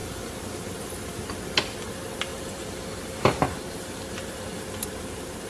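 Garlic frying gently in hot oil in an enamelled cast-iron pot: a faint steady sizzle, with a few light clicks, the loudest pair about three seconds in.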